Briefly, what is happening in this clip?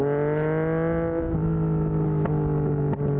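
Yamaha MT-09 three-cylinder engine through a Yoshimura R55 slip-on exhaust, heard from the rider's seat while cruising.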